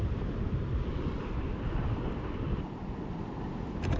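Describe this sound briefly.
Wind buffeting the microphone over the wash of rough surf on the rocks, a dense unsteady rumble.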